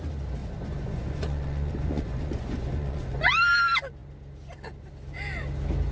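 A multicab's small engine idling steadily, heard from the driver's seat. About three seconds in, a woman gives a short, high excited squeal, and a fainter one follows about two seconds later.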